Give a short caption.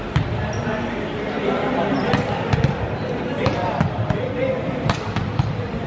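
Balls striking the hardwood floor of a large indoor sports hall: about a dozen sharp, irregularly spaced knocks that ring in the hall, over indistinct voices of players.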